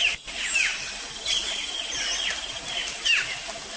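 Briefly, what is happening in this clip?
Many birds chirping and calling in short, quick notes over a steady high insect drone.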